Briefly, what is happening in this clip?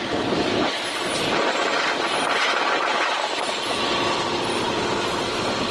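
Diesel locomotive engine running steadily as the locomotive approaches slowly.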